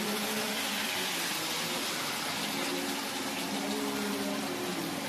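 Wheat-flour pinwheel rolls deep-frying in a kadai of hot oil, a steady sizzle.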